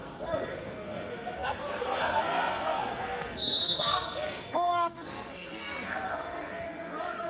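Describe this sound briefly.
Spectators shouting and calling out from the bleachers at a wrestling bout in an echoing gym.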